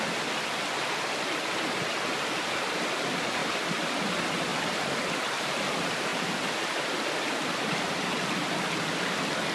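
Steady, even rush of a mountain stream flowing over rocks, with no distinct events.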